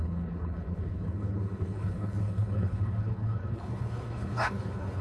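Steady low rumble inside a moving car's cabin, with one brief high call about four and a half seconds in.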